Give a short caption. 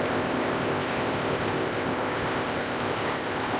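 Ocean surf washing against shoreline rocks, with wind buffeting the microphone.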